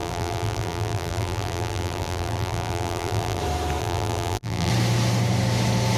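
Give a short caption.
Fishing boat's engine running steadily under way, over the rush of water from the wake.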